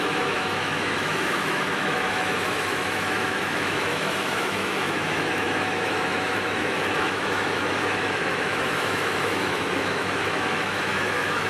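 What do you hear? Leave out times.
Shark upright vacuum cleaner running steadily as it is pushed along carpet, its motor and airflow making an even noise with a faint whine.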